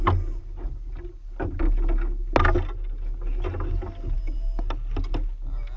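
Wooden oar and boat gear knocking and clunking against a small sailing pram's hull as they are handled and set down: a string of sharp knocks, the loudest about two and a half seconds in, over a steady low rumble.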